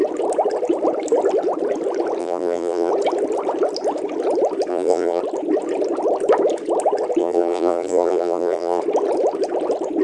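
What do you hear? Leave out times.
Steady, dense bubbling of air bubbles rising through aquarium water, as from an air stone.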